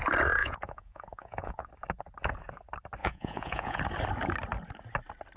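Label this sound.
water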